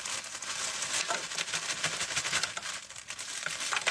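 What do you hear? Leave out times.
Butter and grease sizzling and crackling under hot dog buns toasting in a frying pan, with a plastic bag crinkling.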